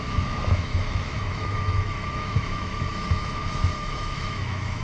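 KTM Duke 250's single-cylinder engine running at a steady cruise while riding, with road and wind noise on the rider's microphone. A thin steady whine runs from about a second in until near the end.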